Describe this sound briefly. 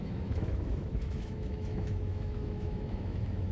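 Steady low rumble inside an airliner's cabin as the jet rolls along the runway and taxiway after landing.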